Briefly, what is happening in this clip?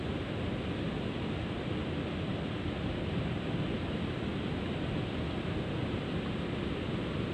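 Steady rushing of water spilling over a river weir, an even, unbroken roar.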